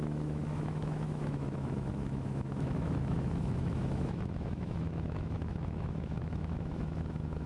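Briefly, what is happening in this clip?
The R/C Sopwith Camel model's motor and propeller droning steadily right beside the onboard camera.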